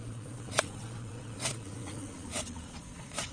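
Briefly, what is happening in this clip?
Kitchen knife slicing lemongrass stalks on a wooden chopping board.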